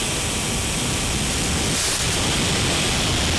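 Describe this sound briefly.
Loud, steady rushing hiss of an FPV plane's in-flight audio: wind and electric motor noise on the Mini Sky Walker's onboard feed, mixed with radio-link static, with two brief crackles.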